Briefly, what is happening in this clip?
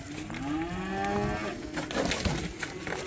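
A pen of steers bawling, several calls overlapping one another, with a few sharp knocks among them.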